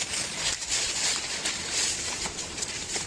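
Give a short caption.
Dry fallen leaves crunching and rustling underfoot in a steady, dense crackle, as the horse and those around it walk through the leaf litter.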